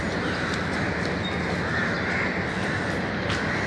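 Crows cawing off and on over a steady outdoor background hum.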